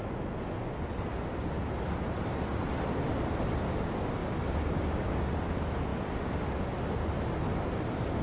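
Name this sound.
ocean surf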